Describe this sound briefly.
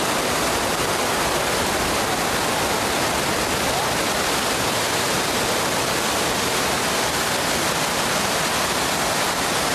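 Steady, loud rushing of a waterfall pouring into its pool, an even roar with no breaks.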